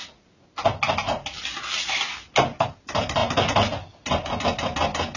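A hand whisk stirring a thick ricotta mousse mixture in a bowl, making rapid clicking and scraping against the bowl. It comes in short runs with brief pauses.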